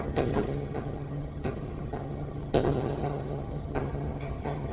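A clock ticking slowly, about once a second, over a low steady hum.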